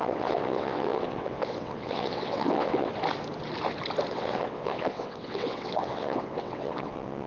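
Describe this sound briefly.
Small waves lapping and sloshing against a concrete wall, with irregular splashes and a few sharp slaps of water.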